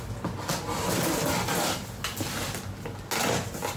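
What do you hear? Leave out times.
Cardboard shipping boxes being pushed and shifted on a stack: a few irregular scrapes and dull knocks.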